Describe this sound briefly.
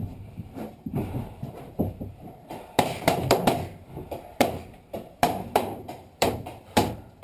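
Paintballs striking the plywood walls of a wooden bunker building.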